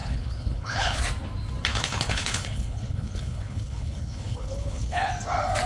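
Kitten mewing, a short cry about half a second in and a longer one near the end, with a quick run of faint clicks in between.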